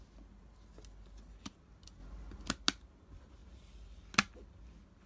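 Sharp plastic clicks from a CD jewel case being handled: one click, then a quick pair about a second later, then the loudest click about four seconds in as the case is snapped shut.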